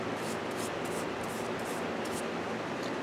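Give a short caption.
Bristle paintbrush dipped into a small can of semi-gloss polyurethane varnish and worked over the carved wood: soft, irregular rubbing strokes over a steady low hum.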